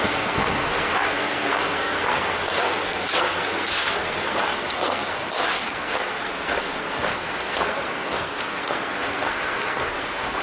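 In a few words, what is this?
footsteps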